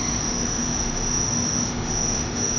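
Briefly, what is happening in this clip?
Steady high-pitched insect trill with short, evenly spaced breaks, over a faint low hum.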